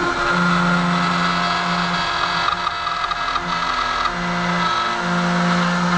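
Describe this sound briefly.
CNC router spindle running steadily as the bit cuts a slot through a wooden sheet.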